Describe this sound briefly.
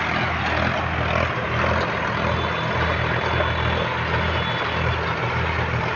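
Diesel tractor engines running steadily under load as they pull rotary tillers through dry soil, a low engine hum under the broad churning noise of the tiller blades.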